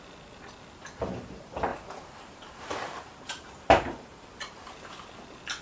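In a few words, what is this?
eating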